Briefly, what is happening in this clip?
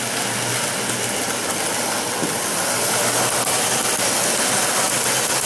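Kato N-scale Amtrak model train running on the track.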